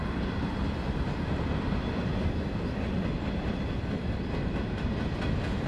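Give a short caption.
Freight train cars (covered hoppers and tank cars) rolling past, with a steady rumble and wheels clicking over rail joints, and a faint high squeal from the wheels.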